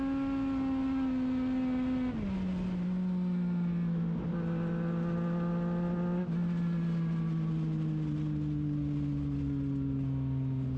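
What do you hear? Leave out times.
Legend car's Yamaha motorcycle engine heard from inside the car while racing on dirt.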